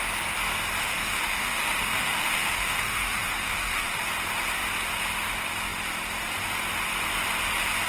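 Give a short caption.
Dirt bike cruising on a paved road, heard from a helmet-mounted camera: a steady roar of wind over the microphone, with the bike's engine running steadily underneath.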